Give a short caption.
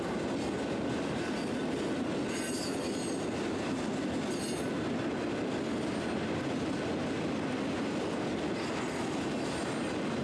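Union Pacific freight train's boxcars rolling through a grade crossing.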